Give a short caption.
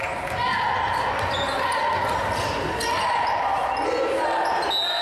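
Basketball game in a gymnasium: a ball bouncing on the hardwood court under steady spectator chatter that echoes around the hall.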